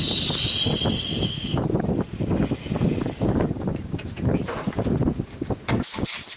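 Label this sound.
air blow gun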